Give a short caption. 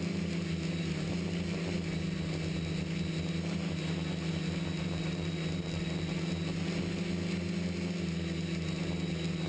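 Multirotor drone's electric motors and propellers running in flight: a steady hum whose pitch wavers slightly, heard close up from a camera mounted on the drone's frame.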